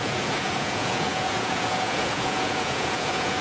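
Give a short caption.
Loud, steady machinery noise of a plastic-flake recycling and colour-sorting line running.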